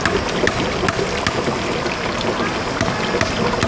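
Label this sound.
bamboo knocking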